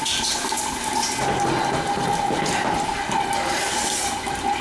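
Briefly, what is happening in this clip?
Water running from a leaking bathroom tap: a steady rush with many small splashes.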